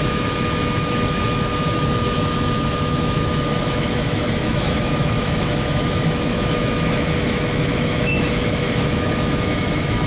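Steady machinery hum from a walk-in temperature and humidity test chamber's equipment, with two faint steady whines over a low rumble. A few faint clicks come through, around the middle and near the end.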